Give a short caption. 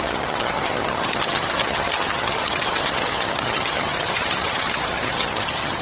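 Light rain falling steadily in woodland: an even hiss with faint scattered ticks of drops.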